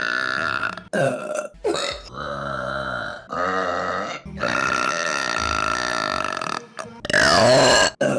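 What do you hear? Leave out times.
A young woman burping over and over.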